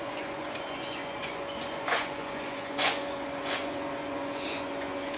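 A few separate light metallic clicks and taps of hand tools and bolts against the shift lever hardware as it is fitted, over a faint steady hum.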